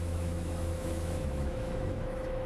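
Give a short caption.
Heavy diesel truck engine running steadily on a concrete pour site.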